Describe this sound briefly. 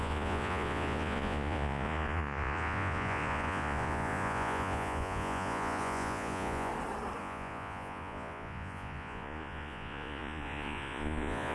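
City street traffic: cars passing one after another, their tyre and engine noise swelling and fading.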